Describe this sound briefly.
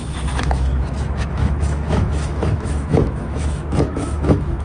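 Knife cutting through layered hazelnut baklava dough in a large metal tray, the blade ticking and scraping against the tray bottom.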